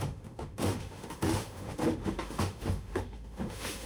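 A long metal bar scraping and knocking against a bus wall's rotted honeycomb insulation board and its fiberglass skin as the board is pried and torn away: a run of uneven scrapes and knocks, about two a second.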